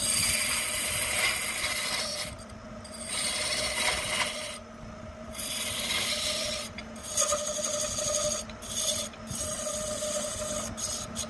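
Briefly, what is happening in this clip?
Wood lathe turning a spinning wood blank while a hand-held turning tool cuts into it: a scraping, shearing noise that comes and goes, over the steady hum of the lathe's electric motor.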